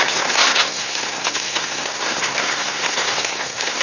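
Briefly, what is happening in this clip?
Bicycle tyres rolling over a loose gravel road, a continuous crunching crackle.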